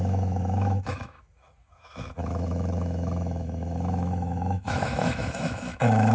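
An Australian cattle dog (blue heeler) howling: three long, low, steady howls with short breaks between them.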